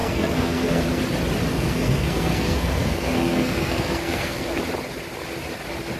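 Steady rumbling, rustling handling noise on the microphone as embroidered fabric is moved and handled close to it.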